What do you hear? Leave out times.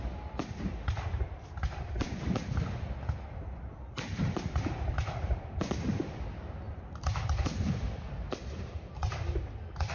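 Fireworks display.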